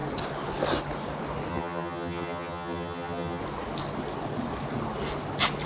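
A person biting tender boiled duck meat off the bone and chewing it, soft wet mouth sounds with a few small clicks, close to the microphone. One short, sharp smack near the end stands out as the loudest sound.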